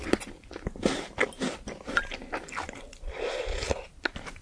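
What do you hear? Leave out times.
Close-up crunching and chewing of a small frozen white cube.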